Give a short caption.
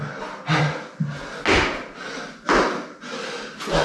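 Burpees on rubber gym flooring.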